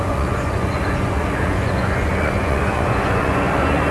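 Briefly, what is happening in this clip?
Jet airliner engines running with a steady rumble.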